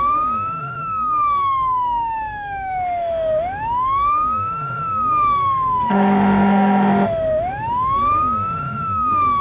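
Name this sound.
siren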